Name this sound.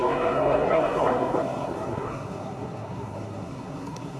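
train horn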